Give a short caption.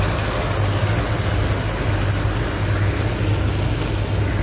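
Ketchup poured into hot oil and fried garlic in a wok, sizzling.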